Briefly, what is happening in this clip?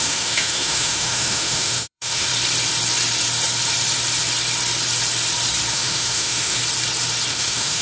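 Chopped vegetables and bay leaves sizzling steadily in hot oil in a metal pot, stirred with a wooden spoon, over a faint low hum.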